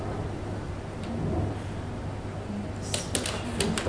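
Clicks of metal duckbill hair clips being handled while a hairstyle is sectioned: one click just after a second in, then a quick run of several clicks near the end, over a steady low room hum.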